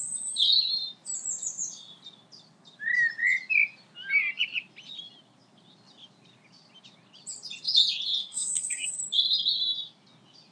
Soundscapes > Nature
An recording from RSPB Langford Lowfields. Edited using RX11.
birds, ambience, field-recording, outdoors, nature, rspb